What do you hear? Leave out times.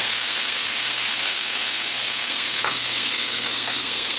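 Butter and hotcake batter sizzling on a hot nonstick griddle.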